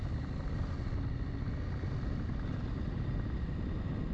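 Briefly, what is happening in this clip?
Dual-sport motorcycle running steadily while being ridden, with heavy wind rush on the microphone.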